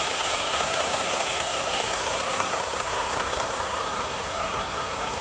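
A vehicle engine idling steadily, with a faint steady whine over it.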